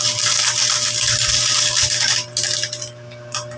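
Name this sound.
plastic packet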